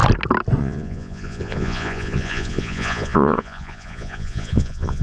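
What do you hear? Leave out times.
Water sloshing and splashing around a freediver at the surface.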